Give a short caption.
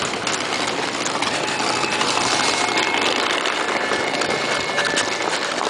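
Steady rushing noise of wind on the microphone while running along a railway platform beside a train.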